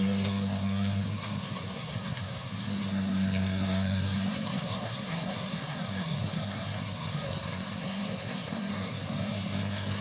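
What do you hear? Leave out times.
Kubota DC70 combine harvester's diesel engine running steadily under load as it harvests rice.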